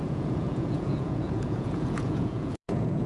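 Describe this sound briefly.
Steady low drone of an airliner cabin in cruising flight, from engine and airflow noise.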